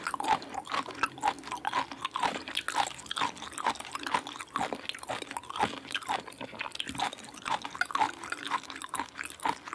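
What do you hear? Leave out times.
Close-miked chewing of raw coconut palm weevil larvae (coconut worms) dressed in fish sauce: a fast, dense run of mouth clicks and crunchy bites.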